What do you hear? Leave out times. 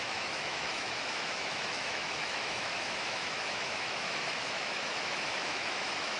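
Steady rain falling on a yard and trees, an even hiss of water.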